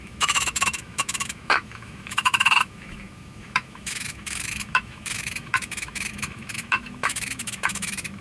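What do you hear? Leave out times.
Aerosol brake cleaner hissing in repeated short bursts as it is sprayed into a motorcycle fork slider, with a few sharp knocks and clinks of the metal tube.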